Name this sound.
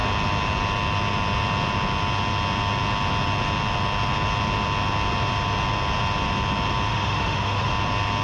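moped engine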